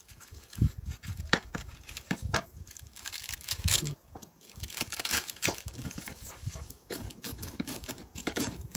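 Cabbage leaves being torn and pulled apart by hand, with irregular knocks and scrapes of a kitchen knife on a cutting board.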